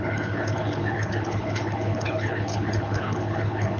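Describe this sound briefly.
A silicone basting brush dabs and rubs oil into the cavities of a nonstick Cello appe pan, making faint, rapid little ticks and rubs over a steady low hum.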